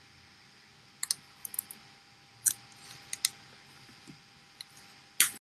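A few faint, irregular clicks from handling the recording device, the sharpest one right near the end, over a faint steady hum.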